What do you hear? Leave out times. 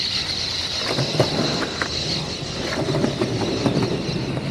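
Skateboard on concrete: several sharp clacks of the board's tail and deck striking the ground during kickflip attempts.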